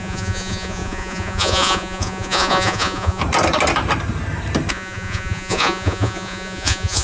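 Metal hardware clinking and rattling in a string of short bursts from about one and a half seconds in: a socket extension fitted over a steel stud knocks against the car's front fender bracket while the stud is bent to angle.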